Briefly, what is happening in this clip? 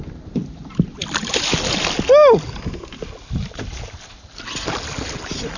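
Seawater slapping and splashing around a fishing kayak, with wind on the microphone and small knocks against the hull.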